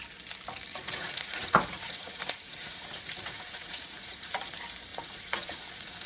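Julienned carrots sizzling as they hit very hot oil in a frying pan and are stirred with a wooden spoon: a steady frying hiss with scattered sharp clicks.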